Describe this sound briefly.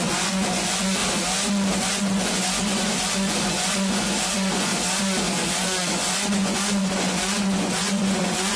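Opel Kadett's engine held at high revs with a rapid, irregular crackle of pops from deliberately induced backfires in the exhaust, very loud.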